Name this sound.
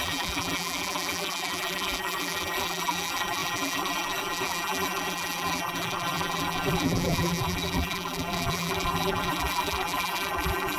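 charcoal lighter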